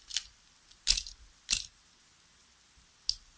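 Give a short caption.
A cat clawing and biting at a plastic phone clamp on a selfie stick: irregular, scattered clicks and scratches, with occasional soft knocks.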